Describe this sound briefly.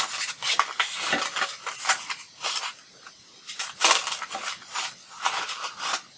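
Orange-handled craft scissors snipping through printed paper, with the paper crackling and rustling as it is turned; the cutting comes in three runs with short pauses between them.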